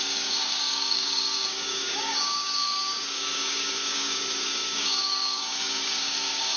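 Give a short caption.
Strippit LVD CNC hydraulic press brake running, its hydraulic pump giving a steady hum.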